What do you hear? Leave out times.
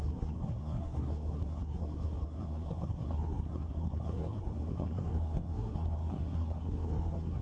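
A vehicle driving at a steady speed along a paved road: a constant low engine drone with wind rushing over the microphone.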